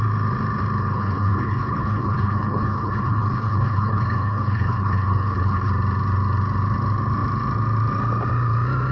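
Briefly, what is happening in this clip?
Zontes T350's single-cylinder engine running steadily as the motorcycle rides along, heard from the bike-mounted camera.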